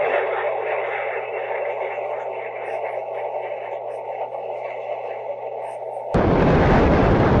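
Wind and road noise recorded by a pocket action camera riding along a highway. It plays first through laptop speakers, thin and narrow, then about six and a half seconds in switches abruptly to the camera's own recording, louder and fuller, with heavy wind buffeting on the microphone.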